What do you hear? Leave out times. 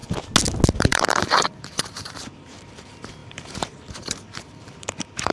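Crackling, scraping handling noise close to the microphone as the phone is moved about.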